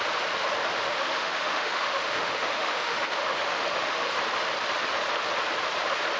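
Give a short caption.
Small woodland waterfall splashing over rocks into a shallow pool: a steady, even rush of falling water.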